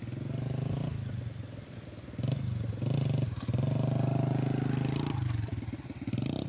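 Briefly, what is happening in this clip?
Small motorcycle engine being ridden and revved in several bursts, rising and falling.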